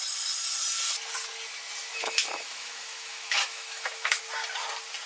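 Table saw cutting through a wooden board, which stops about half a second in. Then several sharp wooden knocks and clatters as wood strips are handled and set down, over a steady hum.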